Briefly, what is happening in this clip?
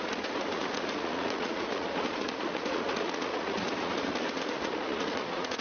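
Fireworks going off in rapid succession: a dense, continuous crackle of many small pops.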